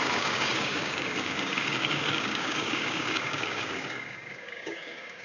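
Model railway train, a small diesel shunter hauling tank wagons, running past at close range: a steady whirring rattle of the locomotive's electric motor and the wheels on the rails. The noise drops away about four seconds in as the train slows to a stop.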